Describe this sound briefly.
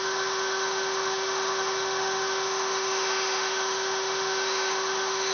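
Table-mounted router spinning a dovetail bit at speed with a steady high whine and hiss.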